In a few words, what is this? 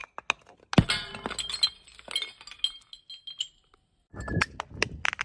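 glass bottle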